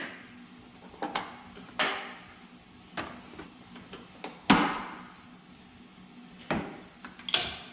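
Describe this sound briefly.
Hand tools knocking and clicking against a GM pickup's steel door hinge while worn hinge pins and bushings are worked out.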